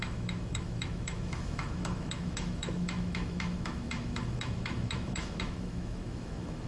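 Chipping hammer tapping slag out of a weld in a broken-stud hole in a steel block, about four light metallic ticks a second, stopping a little before the end.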